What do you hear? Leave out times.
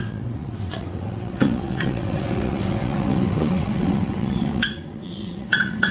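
A screwdriver turning a pressure-roller adjustment screw on a laminator's sheet-metal frame, backing the screw off slightly to free a jammed pressure roller. Sharp metallic clicks and clinks with short ringing: a few scattered ones.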